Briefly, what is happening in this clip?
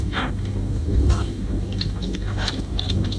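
Small Maltese dog eating from a bowl: faint, irregular chewing and crunching, many quick clicks of teeth on food.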